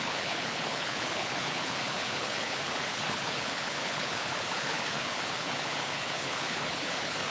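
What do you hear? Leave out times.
Albion Falls, a stepped cascade waterfall, rushing steadily: a dense, even hiss of water spilling over the rock ledges.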